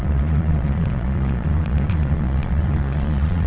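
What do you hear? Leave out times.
Steady low drone of a car at motorway speed, heard inside the cabin: engine and tyre rumble at a constant level.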